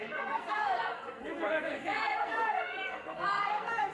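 A group of voices counting down aloud together, one number roughly every second, with a man's voice on a microphone among them.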